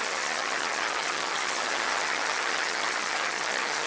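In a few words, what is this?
audience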